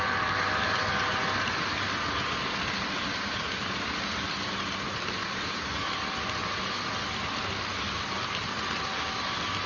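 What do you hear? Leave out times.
Rapido F40PH model locomotive running on track: a steady rolling hiss that slowly fades.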